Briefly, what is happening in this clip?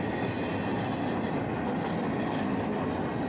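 CSX double-stack intermodal freight train passing close by.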